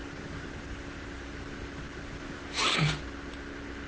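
A man gives one short, sharp burst of breath about three seconds in, over faint steady room hum.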